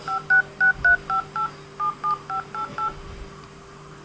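Standard DTMF keypad tones of a Redmi Note 5 Pro's phone dialer: about a dozen short two-note beeps, roughly three to four a second, as digits are tapped. They stop a little after three seconds in.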